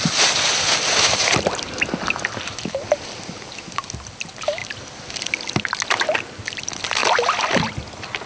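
Splashing, sloshing and dripping of shallow river water as hands scoop and toss soaked black-bread groundbait into it. There are two longer spells of splashing, one just after the start and one from about five and a half to seven and a half seconds in, with small drips and plinks between them.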